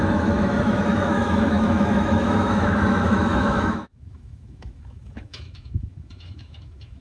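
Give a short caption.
Propane torch roaring steadily in the firebox of a wood-burning camp stove as it lights the split logs.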